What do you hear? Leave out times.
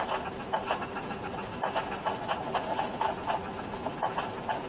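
A kitchen knife chopping green onions on a plastic cutting board: sharp taps of the blade striking the board, in runs of quick cuts with pauses between them.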